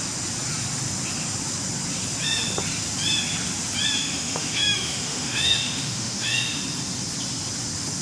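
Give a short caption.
Steady high insect drone.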